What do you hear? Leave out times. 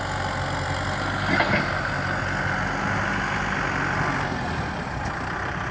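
Kubota M-series tractor's diesel engine running under load while its front dozer blade pushes soil, the engine note swelling and easing as the load changes. A few short knocks sound over it.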